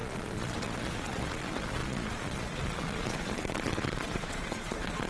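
Steady rain falling, with a louder stretch of close, sharp drop clicks about three and a half seconds in.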